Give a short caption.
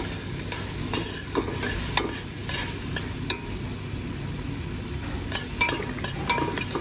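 Steel spoon stirring and scraping a tomato and ginger-garlic curry masala around a stainless steel pot, with irregular scrapes and clinks against the metal over the steady sizzle of the masala frying in oil.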